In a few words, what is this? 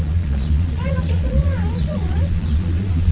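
bird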